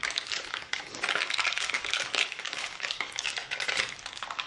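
Foil-and-plastic ink cartridge packaging being torn open and crinkled by hand: a fast, irregular run of crackles and rustles.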